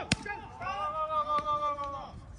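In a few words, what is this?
baseball bat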